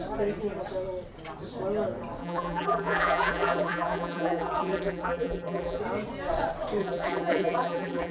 Mortagne. Restaurant terrace ambience
Harbour restaurant terrace. Ambience
Mortagne-sur-Gironde, France, 19 July 2011, 13:46